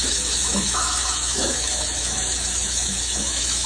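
Hot fat sizzling steadily in a small frying pan on a gas stove.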